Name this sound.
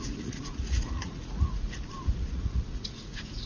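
ambient noise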